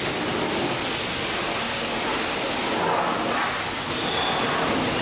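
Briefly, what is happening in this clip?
High-pressure water spray from a self-serve car wash wand blasting an ATV's body and wheels: a steady, loud hiss of spray.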